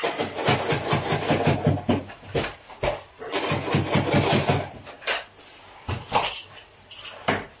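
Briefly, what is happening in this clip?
Hand tools working fitted carpet into the edge along the skirting board.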